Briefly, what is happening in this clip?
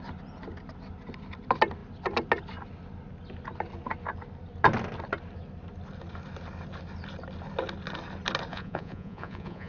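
Metal engine parts and tools clicking and knocking against each other as a Honda Dio scooter engine is taken apart by hand, over a steady low hum.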